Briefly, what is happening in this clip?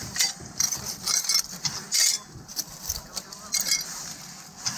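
Broken window glass from old wooden sash frames clinking and chinking as shards are pulled out and dropped onto a pile of broken glass: irregular sharp clinks.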